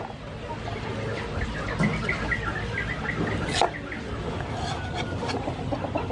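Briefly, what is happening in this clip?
A knife chopping through carrot onto a thick round wooden chopping block.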